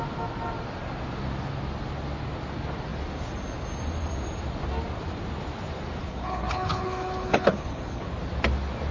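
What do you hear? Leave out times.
Car engine and street traffic running steadily.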